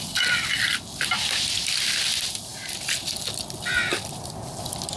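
Wooden spatula stirring crab pieces in their shells through curry in a wide metal pot: irregular clicks and scrapes of shell against spatula and pan, over a light sizzle.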